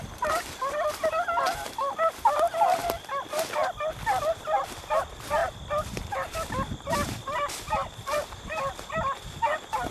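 A pack of beagles baying on a rabbit's track: several hounds giving short, repeated barking bays that overlap, two or three a second.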